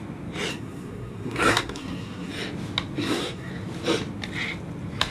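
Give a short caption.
A man sniffing closely at a pumpkin in short, scattered sniffs, with a few light taps of his hands on its rind.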